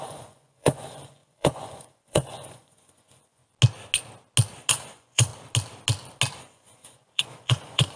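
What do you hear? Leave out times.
Hatchet chopping into the wood of a log door frame.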